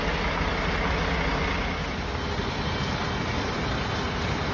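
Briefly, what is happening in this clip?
Fire engines' diesel engines running steadily at a fire scene, a continuous low rumble.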